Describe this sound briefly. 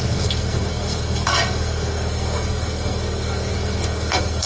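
A steel spoon knocking against a kadhai as gravy is stirred.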